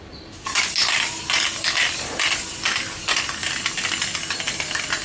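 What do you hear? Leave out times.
Aerosol spray-paint can spraying grey primer onto a stripped PC case.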